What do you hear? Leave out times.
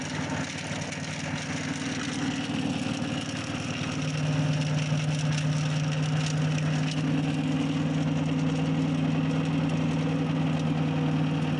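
Rico RI6060 wood chipper's 6.5 hp engine running steadily while branches are fed through and chipped.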